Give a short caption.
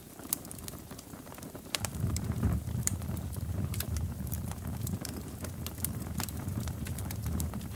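Wood fire burning in a fireplace: a steady low rumble of flame with scattered sharp crackles and pops from the burning logs.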